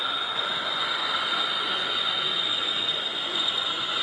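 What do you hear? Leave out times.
Model diesel train running on a layout: a steady high whine with continuous running noise from the wheels on the track, over the general background noise of an exhibition hall.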